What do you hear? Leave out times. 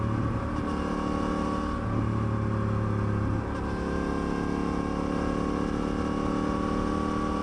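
Yamaha TDM900's parallel-twin engine running at a steady road cruise, heard from the rider's seat.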